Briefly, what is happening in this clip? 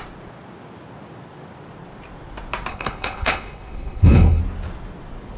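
Plastic intercom handset hung back on its wall-mounted base.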